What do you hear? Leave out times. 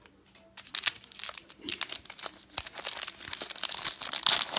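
A trading-card pack wrapper being torn open and crumpled by hand.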